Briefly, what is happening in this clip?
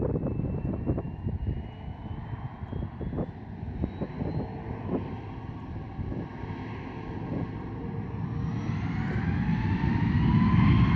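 Boeing 737 MAX's CFM LEAP-1B jet engines spooling up on the runway: a thin whine climbs in pitch.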